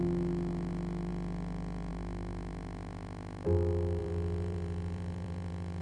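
Keyboard playing slow, low sustained chords. A new chord enters just after the start and a louder, deeper one is struck about halfway through, each left to ring and slowly fade.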